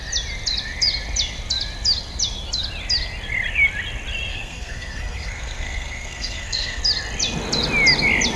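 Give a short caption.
Bald eagle calling, faint.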